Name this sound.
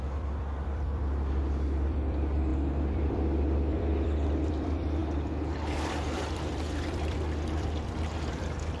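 water splashing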